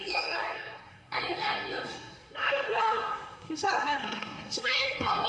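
Speech only: a woman talking, giving instructions.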